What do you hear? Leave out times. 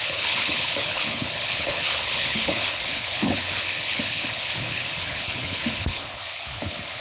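Diced beef, onion and freshly added tomato sizzling in a hot wok-style pan.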